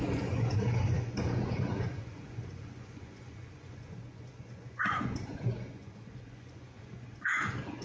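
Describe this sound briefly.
Inside a car moving slowly on a snow-covered road.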